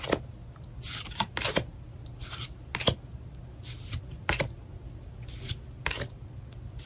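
Pokémon trading cards from a booster pack slid one at a time from the back of the stack to the front: about a dozen faint, short swishes of card on card, one every half second to a second.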